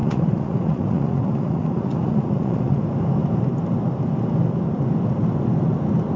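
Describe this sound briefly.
Jet airliner cabin noise in cruise flight: a loud, steady rush of engine and airflow noise heard inside the passenger cabin.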